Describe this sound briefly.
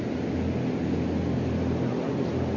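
Greenhouse ventilation fans running, a loud steady low hum with an even rushing noise over it.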